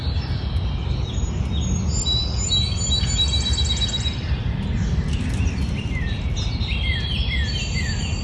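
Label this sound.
songbird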